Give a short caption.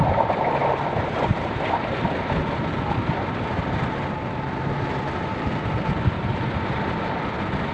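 Steady rush of airflow buffeting the microphone of a camera mounted on a hang glider in flight, with uneven low gusts.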